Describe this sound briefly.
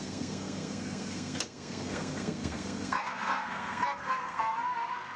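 Mine shaft cage travelling in the shaft.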